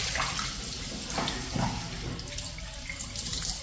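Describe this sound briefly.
Water running from a tap, with irregular splashing throughout.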